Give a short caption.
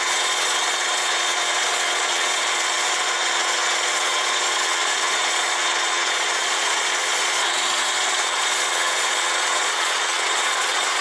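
Metal lathe turning a naval brass gear blank under a heavy roughing cut, hogging off the free-cutting brass as chips pile up. The lathe runs at a steady level, a hum of several steady tones under the hiss of the cut.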